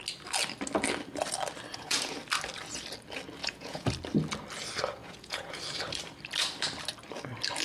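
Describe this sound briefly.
Two people biting and chewing crisp fuchka (pani puri) shells filled with sour water: irregular crunches and crackles with wet chewing sounds.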